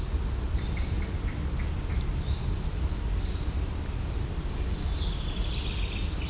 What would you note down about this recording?
On a beautiful sunny morning, the Hurtières forest big calm was immediately seductive. This explains why a recorder was left alone, hanged on a beech branch. This quiet recording includes dominant songs of the eurasian blackcap, the short-toed treecreeper and the yellowhammer (tsi-tsi-tsi-tsi-tsi-tih-tuh). More discreet are the common chiffchaff, the common chaffinch, the dunnock, the blackbird. Unfortunately, there's also planes, but this place was like that. Par un beau matin ensoleillé, le grand calme de la forêt des Hurtières s'est immédiatement annoncé séduisant. C'est de la sorte qu'un enregistreur a été laissé seul, accroché à la branche d'un hêtre. Cet apaisant témoignage sonore comporte les chants dominants de la fauvette à tête noire, le grimpereau des jardins et le bruant jaune (tsi-tsi-tsi-tsi-tsi-tih-tuh). De manière plus discrète, on peut entendre le pouillot véloce, le pinson, l'accenteur mouchet, le merle.